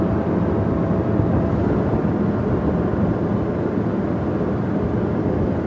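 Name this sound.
engine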